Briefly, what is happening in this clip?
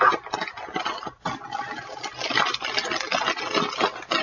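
Cellophane wrapping and gift-box packaging rustling and crinkling as they are handled.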